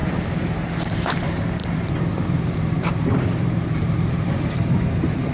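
A motor vehicle engine idling with a steady low hum, with a few sharp clicks and scuffs over it.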